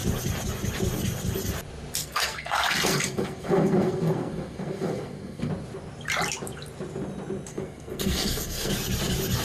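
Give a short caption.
Wet scraping of a small flat block rubbed back and forth across a soaked whetstone.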